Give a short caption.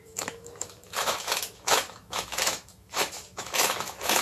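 A foil snack-chip bag crinkling in irregular bursts as a hand rummages in it, with crunching of chips being eaten.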